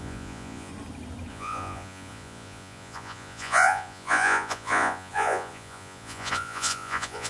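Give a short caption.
Young Pembroke Welsh Corgi puppies, about 25 days old, whimpering and squeaking. A couple of faint squeaks come first.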